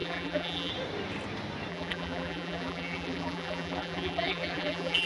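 Busy street traffic noise under indistinct crowd chatter, with short vehicle horn toots near the end.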